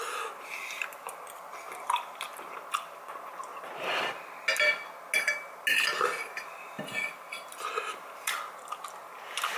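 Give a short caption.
Metal fork clinking and scraping against a ceramic bowl of pasta in irregular taps and clicks.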